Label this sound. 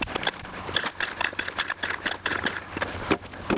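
rocks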